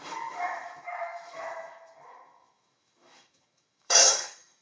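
A dog whining in drawn-out, pitched tones over the first couple of seconds. About four seconds in comes one short, loud, sharp sound with a faint ring after it.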